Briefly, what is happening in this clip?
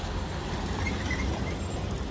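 Intercity bus driving past close by.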